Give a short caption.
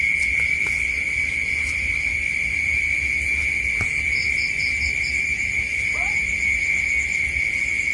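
Night ambience: a steady high-pitched insect drone.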